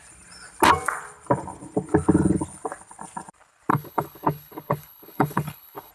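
A single rifle shot about half a second in. A couple of seconds of rustling and clattering follow, then a run of about eight sharp knocks spaced a third to half a second apart.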